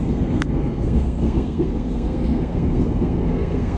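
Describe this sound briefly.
Passenger train running at speed, heard from inside the carriage: a steady rumble of wheels on the rails with a low hum underneath and a few sharp clicks.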